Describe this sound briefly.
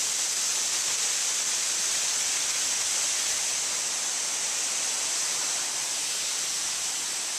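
Steady rush of running water from a woodland stream.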